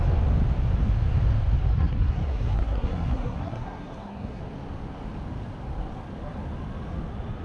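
Road traffic noise: a steady low rumble of vehicle engines and tyres, loud at first and easing about halfway through. A faint rising tone comes in near the end.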